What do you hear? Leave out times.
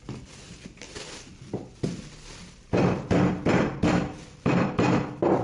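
Cleaver striking a thick wooden chopping board in bursts of sharp knocks with pauses between, cutting the stems off small round green eggplants.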